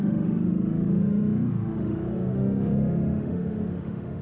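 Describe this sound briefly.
A motor vehicle engine running with its pitch rising and falling as it revs.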